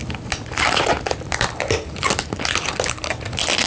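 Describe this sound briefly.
Thin clear plastic protective film crackling and crinkling as it is peeled off a hardboard sheet and handled.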